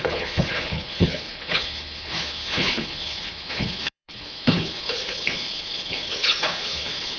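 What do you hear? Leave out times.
Metal scraper scraping and tapping across a laminated board bench top in short, irregular strokes, clearing off anything sticking up before tiling.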